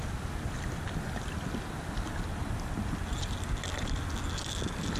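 Wind buffeting the microphone in a steady low rumble, with water lapping at a fishing kayak. A few light clicks come about three and a half to five seconds in.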